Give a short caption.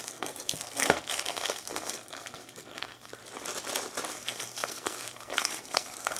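Clear plastic shrink-wrap crinkling and crackling as it is peeled off a trading card booster box and crumpled by hand.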